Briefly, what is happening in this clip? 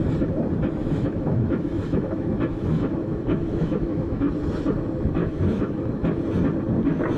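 1910 Minneapolis 22hp steam traction engine running and moving under its own steam.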